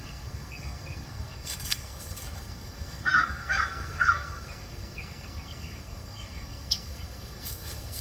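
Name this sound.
bird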